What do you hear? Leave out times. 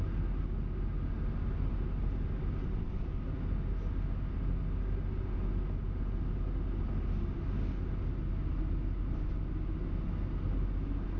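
Motorboat engine running steadily, a deep, even rumble heard inside the wheelhouse as the boat pushes through rough storm waves.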